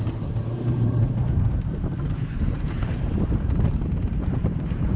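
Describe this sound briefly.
An alpine coaster sled running down its metal rail track.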